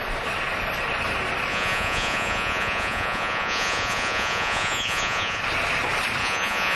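Jelcz M121M city bus heard from inside the passenger cabin: its engine running with steady mechanical and road noise. A higher hiss joins about three and a half seconds in.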